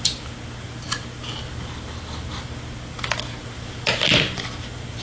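Scissors snipping cardstock: a few faint clicks, then a louder short snip near the end.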